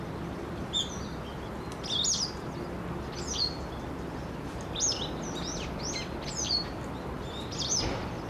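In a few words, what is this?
birds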